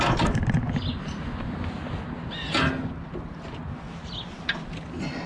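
Metal knocks and clunks as a Honda GX340 engine is shifted by hand on the cart's steel mounting plate for a test fit. A quick clatter comes about a quarter second in, one sharp, louder knock near three seconds, and a few lighter taps after.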